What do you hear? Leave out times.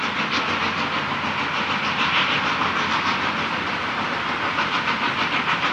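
Narrow-gauge steam locomotive working steadily, its exhaust and running gear making a continuous rapid chuffing.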